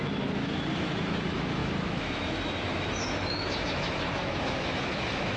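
Steady outdoor background noise, with a small bird's few short high chirps about two and a half seconds in, then a quick high trill.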